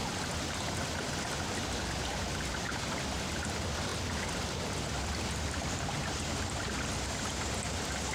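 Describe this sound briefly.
Shallow rocky stream running over stones: a steady wash of water with small scattered trickles and drips.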